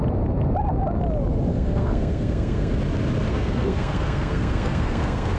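Victoria Falls: a loud, steady rush of falling water, deepest in the low end, that fills out higher after a second or so.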